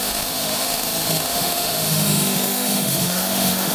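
Honda XRM 110's single-cylinder four-stroke engine running after a rebuild with a new cylinder block and piston set, blipped so its pitch rises and falls a few times.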